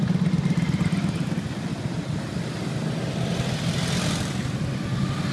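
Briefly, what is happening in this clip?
A long column of motorcycles, cruisers and sport bikes, riding past one after another, their engines running steadily. The sound swells and fades as each bike or small group passes, with a few louder passes and engines rising in pitch as riders open the throttle.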